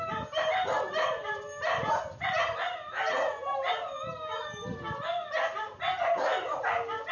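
Several dogs howling together, with some barks, in a chorus of overlapping howls that does not let up.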